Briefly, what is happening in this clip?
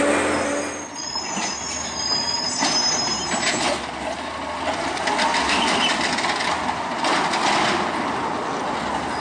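Natural-gas Autocar ACX garbage truck with an Amrep automated side-loader: the engine pulls it up with a high squeal as it stops.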